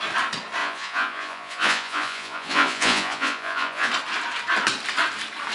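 English bull terriers panting hard in quick, irregular breaths while play-wrestling.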